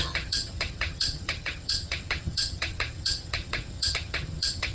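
A rapid run of small plastic clicks from a remote control's buttons being pressed over and over to page through a menu. There are about five clicks a second, with a sharper one every second click or so.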